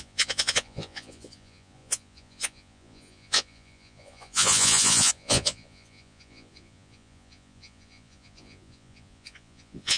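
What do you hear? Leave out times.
Hand work on a Helios 44-2 lens during aperture-blade degreasing: about six short bursts of fast, scratchy clicking and rubbing, with quiet gaps between.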